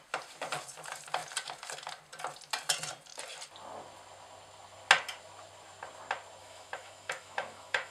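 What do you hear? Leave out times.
A plastic spatula stirring thick strawberry puree in a stainless steel pot, with repeated clicks and knocks against the pot and wet scraping.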